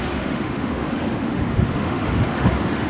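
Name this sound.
ocean waves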